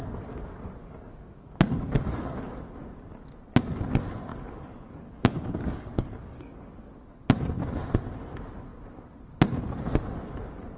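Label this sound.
fireworks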